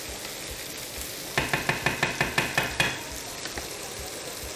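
Vegetables and sausage sizzling in a frying pan while being stirred with a wooden spatula. About one and a half seconds in comes a quick run of about ten knocks of the spatula against the pan, lasting a second and a half.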